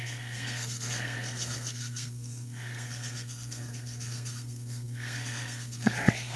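Alcohol marker tip rubbing on cardstock in repeated short colouring strokes, a soft scratchy hiss that stops and starts, over a steady low hum.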